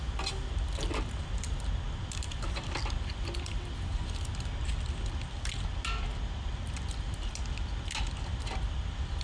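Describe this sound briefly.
Eggs being cracked against the rim of a bowl.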